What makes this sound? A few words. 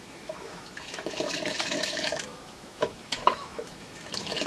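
milk pouring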